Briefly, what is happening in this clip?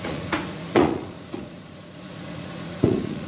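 Electric hand planer shaving a wooden window frame.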